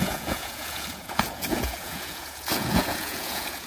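Children jumping and diving into a pond one after another: water splashing, with several big splashes, the loudest about three seconds in.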